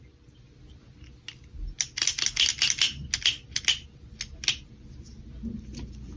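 Hard plastic toy parts clicking and tapping as the figure and its gold crown piece are handled. A quick run of sharp clicks starts about two seconds in and lasts around three seconds, followed by a few faint scattered ticks.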